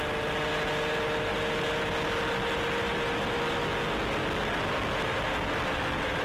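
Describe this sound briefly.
A vehicle engine running at a steady, high-pitched speed over constant noise.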